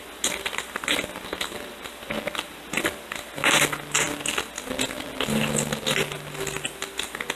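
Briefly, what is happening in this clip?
A kitten eating raw meat from a bowl.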